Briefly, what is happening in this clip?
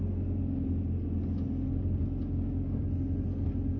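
Wheeled excavator's diesel engine running steadily under digging load, heard from the operator's cab, with a wavering hum from the machine.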